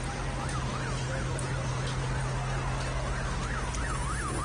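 Emergency vehicle siren in a fast yelp, rising and falling about three times a second, starting about half a second in and growing louder. Steady traffic rumble runs beneath it.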